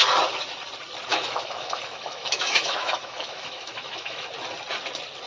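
Food sizzling and bubbling in a pot on a wood-fired chulha while it is stirred with a ladle, which knocks and scrapes against the pot a few times.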